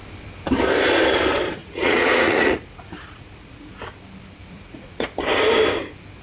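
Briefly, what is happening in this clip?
A man's breathing.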